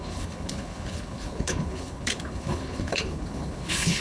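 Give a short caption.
Russian Blue cats playing on a tiled floor: scattered light taps, clicks and scuffs.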